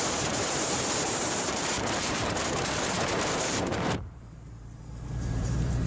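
Wind buffeting on the microphone inside a moving car with its big sunroof open, loud and gusty. About three and a half seconds in it drops abruptly to the quieter low drone of the car's road noise, which then builds up again.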